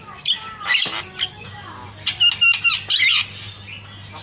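Javan myna calling in a varied run of harsh squawks, chatter and short whistled notes, loudest in a burst about a second in and a dense cluster around two to three seconds in, then quieter.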